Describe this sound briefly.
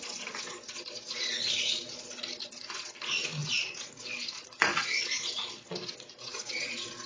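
Cauliflower fritters frying in hot oil in a pot, a steady sizzle, with a few light clinks of a metal spoon against a ceramic bowl.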